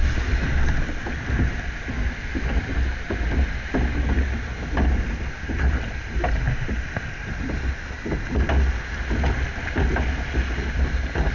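Log flume boat moving along its water channel: water sloshing and splashing against the hull, with a low wind rumble on the microphone and many small splashes and drips. A sharp hit at the very start, as spray is thrown up at the bow.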